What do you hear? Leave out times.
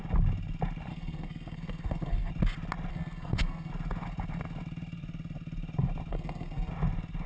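Dirt bike engine idling steadily, with several sharp knocks and clatter from hands handling the camera close to the microphone.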